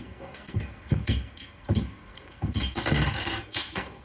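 Small metal screws and T-nuts clicking and tapping as they are handled and set down on a desk, with a quick run of rattling clicks about three seconds in.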